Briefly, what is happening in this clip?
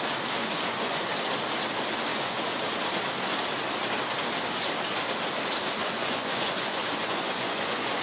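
Rain falling steadily, an even hiss with no breaks or separate events.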